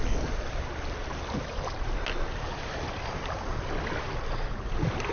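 Wind buffeting the microphone and choppy waves lapping against a small boat's hull, with one sharp click a little over one and a half seconds in.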